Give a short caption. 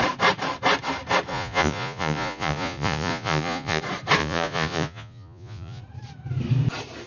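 Hand frame saw cutting through a wooden board in quick, even back-and-forth strokes.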